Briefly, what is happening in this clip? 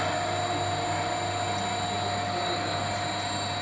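Heckert 70.30 scissor lift table's electric motor and cardan-shaft drive running steadily as the table lifts, a constant hum with a thin steady whine.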